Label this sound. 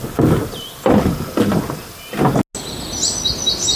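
songbird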